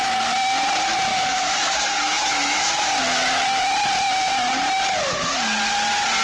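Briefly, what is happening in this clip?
Drift car sliding sideways with its rear tyres squealing in one steady high tone while the engine is held at high revs that rise and fall with the throttle. Very loud.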